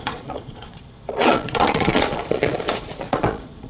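Hands handling a trading-card box and its wrapping: a burst of rubbing and crinkling starting about a second in and lasting about two seconds, with light clicks and knocks.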